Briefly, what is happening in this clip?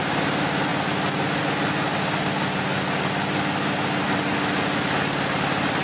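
Tow boat's engine running steadily at pulling speed while towing a water skier, heard from on board: a low hum of several steady tones under the constant rush of water and wind.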